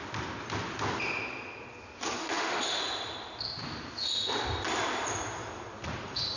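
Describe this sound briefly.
Squash rally.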